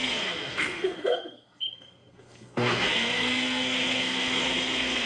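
Ninja Professional Plus blender motor running through its ice-crush Auto-IQ program. It winds down about half a second in, pauses for roughly two seconds with a couple of short knocks and a brief high tone, then starts again and runs steadily, winding down near the end.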